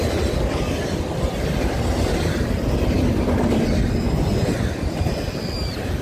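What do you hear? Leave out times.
Double-stack intermodal freight train passing at speed: a steady rumble and rattle of its cars' wheels on the rail.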